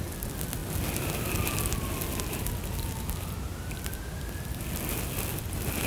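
A faint wailing siren, its single tone rising and falling slowly over a few seconds, over soft crackling rustles.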